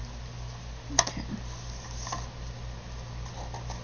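Hands handling stickers on a paper sketchbook page: a single sharp click about a second in and a brief soft scratch of paper a little after two seconds, over a steady low hum.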